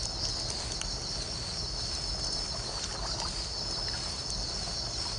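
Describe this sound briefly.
Night insects chirping in a steady, rapid, high-pitched pulsing chorus, over the occasional sharp crackle and pop of a wood bonfire burning.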